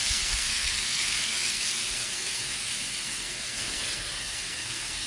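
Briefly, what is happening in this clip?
Several model trains running on sectional track.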